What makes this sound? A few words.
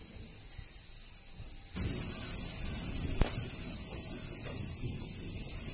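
insects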